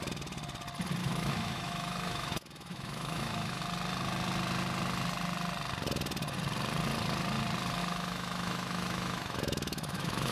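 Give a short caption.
A 154F 2.8 hp single-cylinder four-stroke generator engine running unevenly, stumbling and dipping several times as its choke is opened, and spitting back through the carburetor. This is the carburetor backfire and stall-off-choke of a fuel problem after long storage.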